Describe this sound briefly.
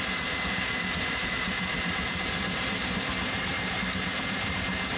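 Handheld electric drum drain auger running steadily, its cable spinning in a kitchen drain line plugged with grease.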